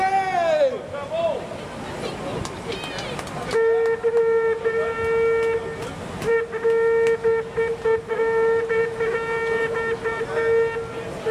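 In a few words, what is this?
horn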